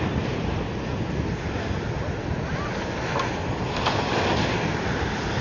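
Heavy shorebreak surf: waves breaking and rushing up the beach, with a louder crash a little past three and a half seconds in as a thick wave pitches onto the sand.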